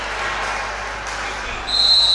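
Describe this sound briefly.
Volleyball referee's whistle.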